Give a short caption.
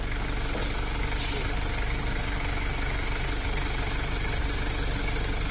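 Kubota farm tractor's diesel engine idling steadily.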